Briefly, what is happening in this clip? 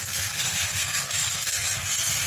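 Gloved hands kneading sliced chicken breast in a wet marinade: irregular squishing and small clicks of meat, liquid and plastic glove, over a steady hiss.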